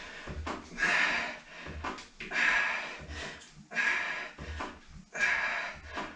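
A man breathing hard and rhythmically, a loud puff of breath about once a second, from the exertion of pulling swim-training resistance cords.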